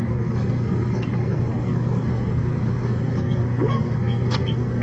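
A dog whining twice in short rising-and-falling cries, about four seconds in and again near the end, over a steady low hum.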